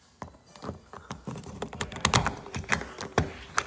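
Irregular clicks and small metal taps of a doorknob lockset being handled and fitted into a door's bored hole, starting about half a second in and coming quicker toward the end.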